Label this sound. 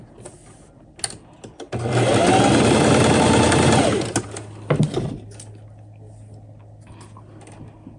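sewing machine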